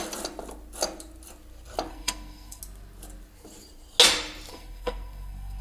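Metal clicks and knocks from the steel quick-acting vise of an Ellis 1600 band saw being slid and worked into position by hand, with one loud metallic clank that rings briefly about three and a half seconds in.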